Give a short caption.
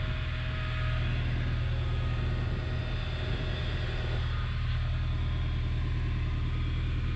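1999 Toyota Surf's 16-valve four-cylinder petrol engine idling steadily, heard up close with the hood open.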